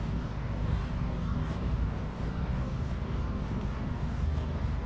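Maroon Scotch-Brite pad being rubbed on a VW clutch cross shaft to clean it up for a new bronze bushing: a faint scratch repeats about every two-thirds of a second. Under it runs a steady low hum, the loudest sound.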